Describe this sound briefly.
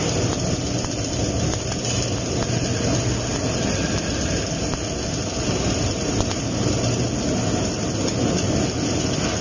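Stick-welding arc hissing and crackling steadily while running an overhead butt weld on steel plate.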